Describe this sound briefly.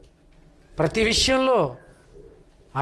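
A man preaching into a microphone, in two short spoken phrases with pauses between them.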